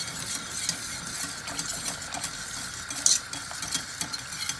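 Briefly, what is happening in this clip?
Wire whisk stirring salted tomato soup in a stainless steel pot, its wires clicking and scraping against the pot in a steady patter.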